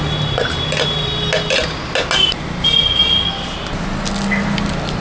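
Roadside street noise with a steady low engine hum from traffic. Several sharp clinks and knocks and a few brief high tones come through it.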